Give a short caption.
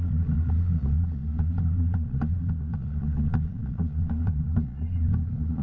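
Inboard engine of a Tige 22ve wakesurf boat running under way, a steady low drone mixed with the rush of the wake and wind on the microphone.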